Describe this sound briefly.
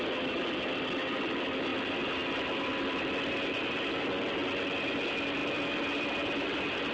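Jawa Babetta 207.500 moped's small single-cylinder two-stroke engine running at a steady cruising speed while riding, loud and even, its pitch holding nearly constant.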